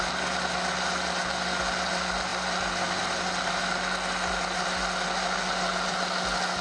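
Countertop blender motor running steadily, blending a liquid seasoning mix of vinegar and oil, with a constant hum under the whirring; it cuts off sharply near the end.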